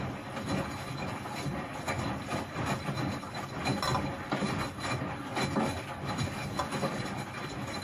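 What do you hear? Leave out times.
Miele W 426 washing machine's drum turning, with the laundry tumbling and giving a few dull thumps.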